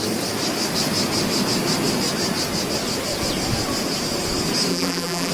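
Beach ambience soundtrack: a high, rapid, steady insect chirping over an even wash of surf noise.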